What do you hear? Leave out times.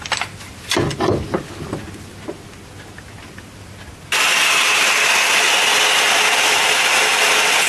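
Metal clanks and knocks as a steel bracket is set in a bench vise.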